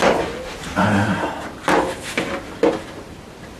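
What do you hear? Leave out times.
Cardboard picture mount being handled and laid over a watercolour painting.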